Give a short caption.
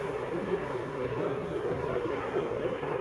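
Electric bench sharpening machine running steadily with a Fiskars axe blade held against it, grinding the edge.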